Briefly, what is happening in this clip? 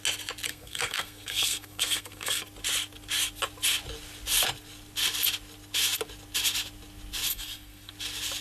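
Irregular clicks, light knocks and short scrapes of small parts being handled: the baffles, retaining spring and barrel shroud of a Benjamin Fortitude PCP air rifle.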